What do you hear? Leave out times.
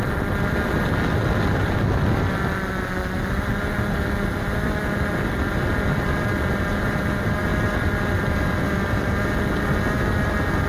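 Blade 350QX quadcopter's four brushless motors and propellers running steadily in flight, heard from its onboard camera as a stack of steady tones over a rushing hiss.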